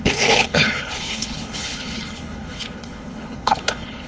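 Eating sounds: chewing, loudest in the first second, then quieter, with a couple of short sharp clicks near the end.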